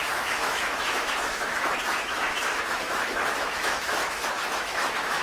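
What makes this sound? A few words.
applause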